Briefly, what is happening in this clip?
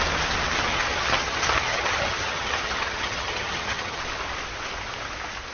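Rain falling steadily.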